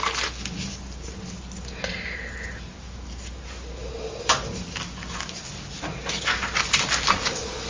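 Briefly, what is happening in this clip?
Scattered light scrapes and clicks of hand work: a wooden stick spreading thinset mortar on a metal satellite dish and glass mosaic pieces being picked up and set down, with a plastic bag crinkling now and then.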